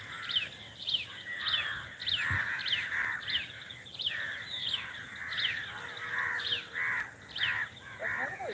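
A chorus of birds calling, with crows cawing among them and short falling calls repeating about twice a second.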